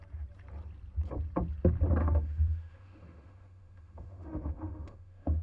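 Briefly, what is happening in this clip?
Paddlers boarding an outrigger canoe in shallow water: irregular knocks and thuds against the hull and splashing.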